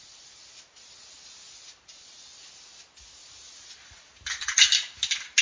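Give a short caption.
Aerosol spray can of gloss black engine enamel hissing faintly and steadily, broken by short pauses.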